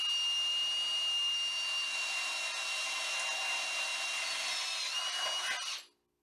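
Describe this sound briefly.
Power drill running a number 13 bit into a Honda CT90's pressed-steel frame.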